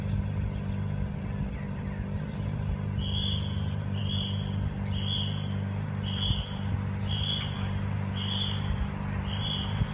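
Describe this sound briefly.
Motor vehicle engines: a steady low engine hum.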